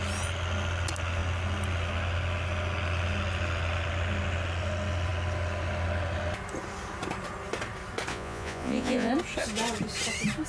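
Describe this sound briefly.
Crackling and rustling of footsteps through dry grass and brush.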